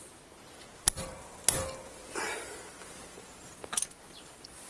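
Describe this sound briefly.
A hammer striking a screwdriver set in a seized, corroded carburettor screw.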